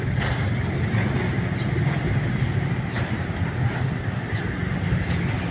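A steady low background rumble, with a few faint, short, high chirps from a pet budgerigar in the second half.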